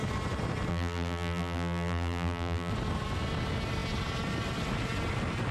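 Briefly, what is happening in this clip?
125cc two-stroke shifter kart engine running hard at high revs, its pitch wavering slightly up and down as the revs change, over a heavy low rumble.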